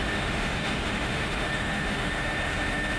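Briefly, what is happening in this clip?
Steady, loud drone of running machinery with a constant high-pitched whine over it: the background noise of a ship's engine room with engines running.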